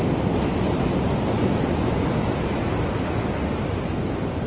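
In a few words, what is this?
ocean waves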